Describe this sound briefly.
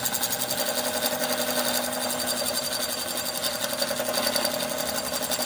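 Metal lathe running, its cutting tool turning down a steel axle shaft: a steady mechanical whine and hum.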